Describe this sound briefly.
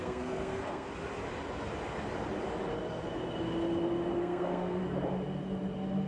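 Class 455 electric multiple unit moving along the platform: a steady rumble of wheels on the rails under a motor whine whose tones shift in pitch, with some clickety-clack of wheels over rail joints.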